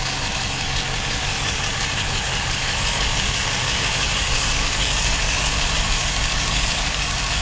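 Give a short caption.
Carbureted 302 small-block Ford V8 of a 1968 Ford Bronco.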